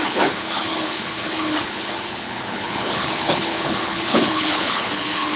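Steady workshop background hiss with a faint hum, and a few light clicks scattered through it.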